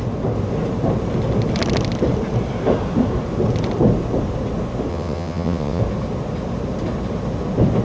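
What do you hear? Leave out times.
Train running gear rumbling steadily, heard from inside a passenger car of a moving train.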